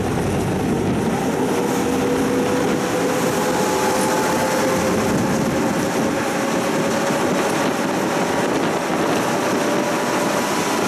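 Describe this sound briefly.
Tram heard from inside, pulling away and gathering speed.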